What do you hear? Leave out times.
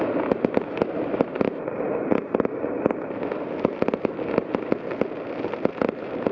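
Fireworks display.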